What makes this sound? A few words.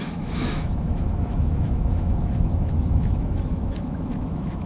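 fishing reel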